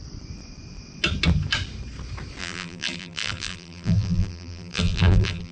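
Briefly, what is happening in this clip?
Socket wrench ratcheting in short runs of quick metal clicks, separated by pauses, as the nuts on a VW Type 1 crankcase are tightened down in torque stages.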